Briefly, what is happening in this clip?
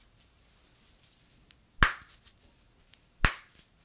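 Finger and knuckle joints cracking close to a binaural microphone.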